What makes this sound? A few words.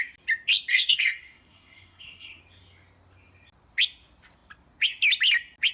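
bulbul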